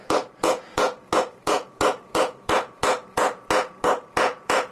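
Wooden mallet driving a wooden wedge into the kerf of an axe handle's top, seating the handle in the axe head's eye. Fourteen steady, even blows about three a second, each a sharp knock with a short ring.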